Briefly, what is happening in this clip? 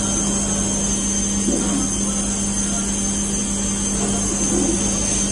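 Gorenje WHE60FS front-loading washing machine running a wash cycle: a steady motor hum with a thin high whine as the drum turns the wet laundry.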